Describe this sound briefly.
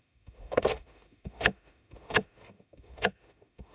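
A carrot being peeled with a small paring knife, faint scraping with light clicks.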